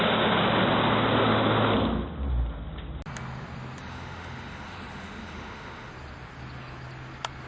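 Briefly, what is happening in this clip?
Jeep Cherokee doing a burnout: the engine is held at steady high revs while the rear tyres spin in place and smoke.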